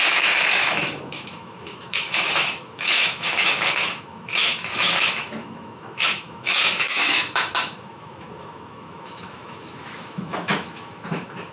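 Cocktail strained from a metal shaker through a strainer into a copper mug, the pour fading out after about a second. Then a string of sharp metal clinks and knocks from the shaker and bar tools, ending about seven and a half seconds in.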